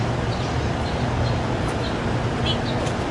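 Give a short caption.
Outdoor background noise with a steady low hum, and short, high bird calls scattered throughout.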